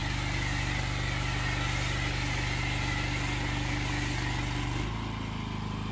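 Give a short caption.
Pressure washer engine running steadily while a foam cannon sprays foam with a hiss. The spray stops and starts several times as the trigger is let go and squeezed again, and the engine note shifts with each change.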